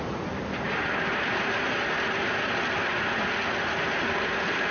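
Diesel tipper truck raising its dump bed and tipping a load of crushed stone: the engine runs steadily under the hydraulic lift, and the rushing rattle thickens about a second in as the load starts to shift and slide out of the back.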